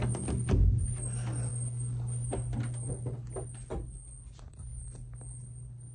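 Handling noise and scattered soft knocks and thumps from a camera phone carried by someone walking, the loudest thump about a second in, over a steady low hum.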